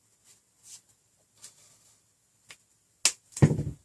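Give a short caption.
Light clicks and rustles of a roll of Kapton tape and small parts being handled on a workbench.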